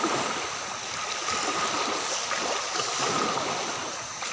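Steady rushing wash of waves on a sandy beach, with a faint thin steady tone running through it.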